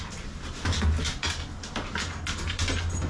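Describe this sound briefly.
A dog sniffing hard in quick short sniffs with its nose to the floor, working a scent search for hidden odour.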